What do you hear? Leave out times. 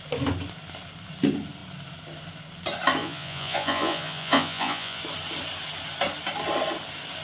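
Spiced masala paste frying in a pot on low flame while a spatula stirs and scrapes it: a steady sizzle with irregular scraping strokes. This is the bhuna (frying-down) stage of a Bengali curry base, cooked until the oil separates.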